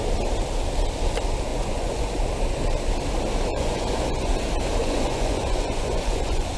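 Steady rush of water churning out of a hydroelectric power plant's spillway.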